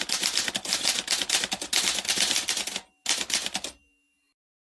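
Typewriter key strikes in a rapid, uneven run of about seven clacks a second. The run breaks off for a moment about three seconds in, then a short last flurry stops about four seconds in.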